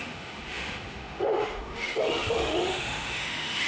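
A dog barks three times: once about one and a half seconds in, then twice in quick succession around two seconds in.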